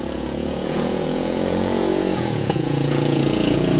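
A motor vehicle's engine running close by, growing steadily louder.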